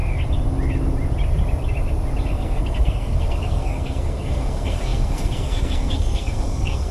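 Small birds chirping in short, quick notes scattered throughout, over a steady low outdoor background rumble.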